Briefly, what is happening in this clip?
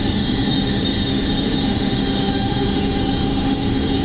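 Boeing CH-47 Chinook heard from inside its cabin in flight: a loud, steady drone of the twin turbine engines and rotors with constant high whining tones over a rush of air through the open rear ramp.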